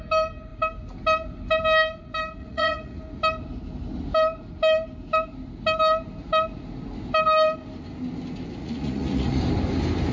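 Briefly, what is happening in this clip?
Diesel locomotive's air horn sounding one steady note: a few short blasts.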